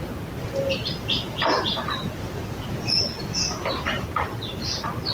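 A few faint, short peeps from day-old mini garnisé (bantam) chicks, scattered irregularly.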